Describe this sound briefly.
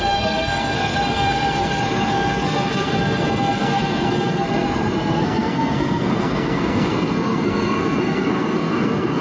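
New York City Subway R160 train pulling out of an underground station: its electric propulsion whine steps up in pitch as it accelerates, over a steady rumble of wheels on rail.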